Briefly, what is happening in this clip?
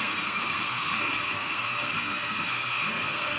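Metallab CNC router spindle whining steadily at high speed while its tapered bit mills a 3D relief into wood, with the hiss of cutting under the whine.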